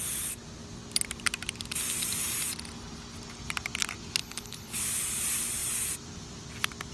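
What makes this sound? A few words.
spray paint can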